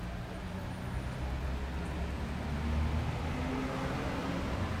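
Steady low rumble of city street traffic, with a passing vehicle's engine hum rising slightly in the middle.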